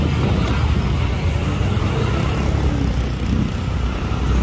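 Concrete mixer truck's diesel engine running as it drives through busy street traffic, a steady, heavy low sound with traffic noise over it.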